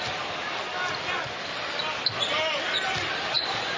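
A basketball being dribbled on a hardwood court, with steady arena crowd noise and a voice heard faintly at times.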